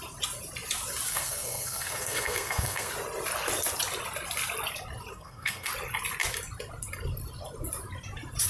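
Irregular sharp clicks of small shells being handled and picked apart as cooked hermit crabs are eaten by hand, with a quick run of loud clicks near the end.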